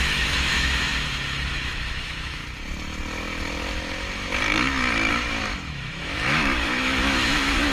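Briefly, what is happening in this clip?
Kawasaki KX450F motocross bike's four-stroke single-cylinder engine, heard from on the bike, revving up and down through the gears, with the throttle shut off briefly several times for corners. Wind buffets the microphone underneath.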